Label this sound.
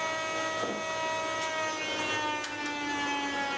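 jointer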